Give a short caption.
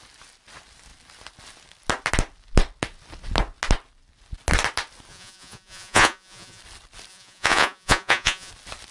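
Bubble wrap being popped: sharp pops, singly and in quick clusters, at irregular intervals with short pauses between.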